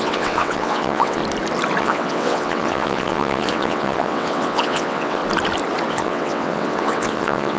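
Deschutes River water rushing steadily around a wading angler, with faint scattered splashes and drips.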